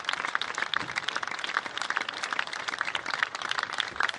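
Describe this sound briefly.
Audience applauding: a steady, dense patter of many hands clapping, with no letup.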